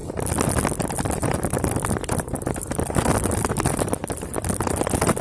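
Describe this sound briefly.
Wind rushing over the microphone with the rattle and knocks of a mountain bike riding a bumpy dirt trail.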